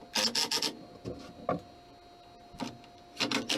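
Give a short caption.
Cordless drill whirring in three short bursts while driving screws into a wooden birdhouse base, with two runs of rapid clicking between the bursts.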